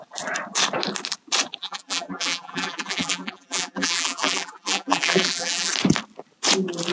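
Pink foam-bead slime (floam) being stretched and squished by hand, with irregular crackling, crunching and small pops from the foam beads.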